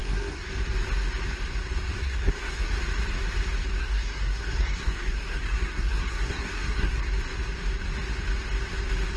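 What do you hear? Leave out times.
Steady wind rush and road noise from a car driving at road speed, picked up by a camera mounted outside on its hood.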